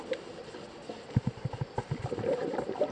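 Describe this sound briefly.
A scuba diver's breathing underwater.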